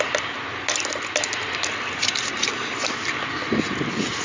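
A hand-held blade scraping burrs off the old screw holes in a uPVC window frame: short scrapes and sharp clicks at irregular intervals.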